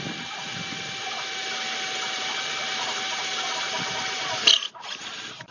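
Cordless drill running steadily with a long twist bit boring into a wooden board, a steady motor whine over the cutting. About four and a half seconds in comes a sharp loud noise, then the drilling sound turns short and choppy.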